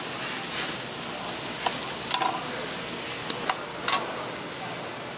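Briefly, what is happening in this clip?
Kitchen knife chopping steamed sundae on a wooden cutting board: a handful of sharp, irregular knocks of the blade striking the board, over a steady background hiss.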